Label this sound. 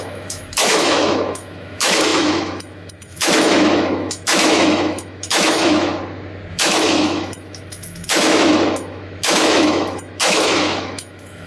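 rifle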